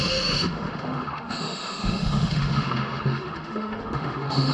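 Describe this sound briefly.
A scuba diver breathing underwater through a regulator.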